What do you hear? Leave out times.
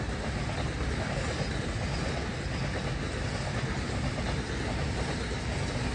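Double-stack container wagons of a long freight train rolling past, steel wheels running on the rails.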